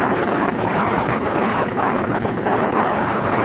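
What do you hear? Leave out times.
Loud, steady wind noise buffeting the microphone of a camera on a motorcycle at highway speed, with the motorcycle engine's even drone faintly underneath.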